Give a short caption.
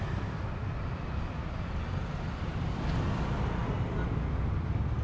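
Steady street traffic noise, a low rumble of motor scooters and cars passing.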